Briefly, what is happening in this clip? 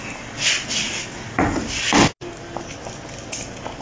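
A spatula stirring milky vermicelli in a metal pot, knocking and scraping against the pot a few times.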